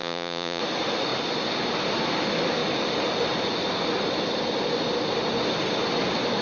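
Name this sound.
metro train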